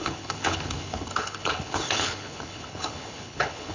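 Irregular light clicks and small scrapes as fingers handle a plastic switchboard and push the stripped end of a copper wire into a brass screw terminal.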